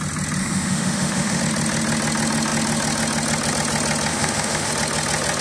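BMW 335d's M57 three-litre straight-six diesel idling roughly with an uneven, pulsing beat. It is misfiring because one cylinder has no compression.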